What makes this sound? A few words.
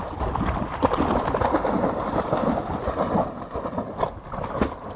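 water splash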